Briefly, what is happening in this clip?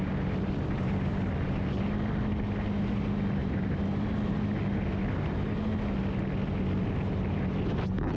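KTM 390's single-cylinder engine running at fairly steady revs while the motorcycle is ridden, under heavy wind noise on the microphone.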